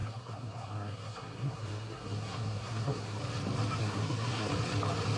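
Steady wind noise on the microphone with water sounds, aboard a sailing catamaran under way.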